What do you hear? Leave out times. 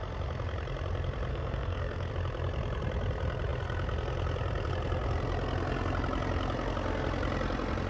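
Vintage tractor engine running steadily.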